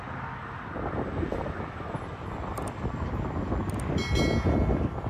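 A semi truck hauling a tanker trailer drives past on a highway: steady engine and tyre noise, loudest about four to five seconds in.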